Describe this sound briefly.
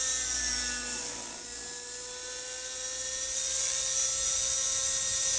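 Radio-controlled model helicopter flying aerobatics, its engine and rotor making a loud, steady high-pitched whine.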